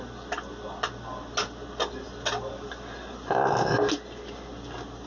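Light, sharp ticks about two a second, then a short low vocal sound a little past the middle.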